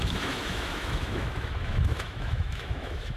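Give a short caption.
Wind buffeting the microphone in a steady low rumble.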